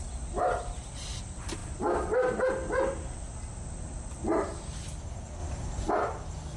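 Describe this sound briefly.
Dog barking in bouts.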